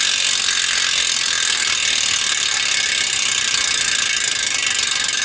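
Mercury S5 carbon disc wheel's freehub ratcheting as the wheel is spun by hand: a fast, loud, steady buzz of pawl clicks that slows into more distinct clicks near the end as the wheel spins down.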